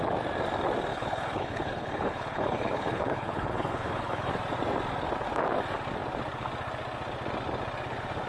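Motorcycle engine running steadily while riding on a rough dirt road, with tyre and road noise and a brief knock about five and a half seconds in.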